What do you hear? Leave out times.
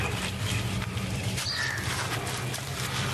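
A large dry chunk of sand-and-cement crumbling and crunching between hands, with gritty crumbs and small lumps pattering onto a concrete floor. A steady low hum runs underneath.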